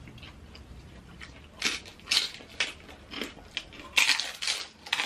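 Crunching and chewing of crisp chicharon (pork rind crackers): a run of sharp crunches that starts about two seconds in.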